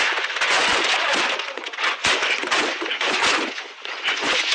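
Rally car crashing off the track into trees and undergrowth, heard from inside the cabin: a dense, rapid run of bangs, cracks and scraping as the body is struck over and over, dying down near the end.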